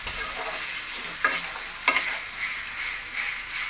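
Wooden spatula stirring chicken pieces in a non-stick wok, with a few knocks against the pan. Under it the chicken sizzles steadily in the water it has given off after salting.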